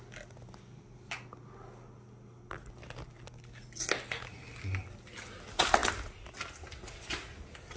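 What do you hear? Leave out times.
Footsteps crunching and scraping over broken plaster and tile debris on a floor, in irregular cracks.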